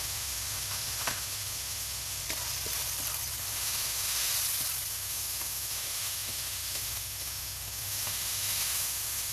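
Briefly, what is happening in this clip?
Chicken and mixed vegetables sizzling in a hot wok as they are stir-fried with a spatula: a steady frying hiss with a few light taps and scrapes of the spatula against the pan.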